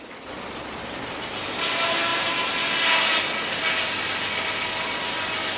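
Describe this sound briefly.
Antique sawmill's saw cutting a log on the carriage.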